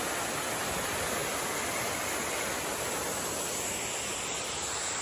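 Fast mountain river rushing over rocks and small white-water rapids: a steady, even rush of water.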